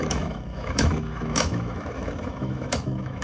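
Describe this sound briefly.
Two Beyblade Burst tops spinning in a clear plastic stadium: a steady whirring hum, with several sharp clacks as the tops collide.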